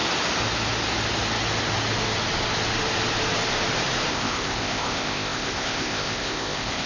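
Steady rushing roar of muddy floodwater pouring through a city street.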